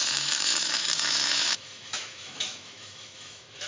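MIG welder arc crackling steadily as a bead is laid on a steel gate frame, cutting off suddenly about two seconds in. After that, only a few faint clicks and taps.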